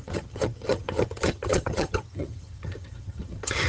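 Hand screwdriver turning small screws out of a plastic floodlight housing: a run of light, irregular clicks and scrapes.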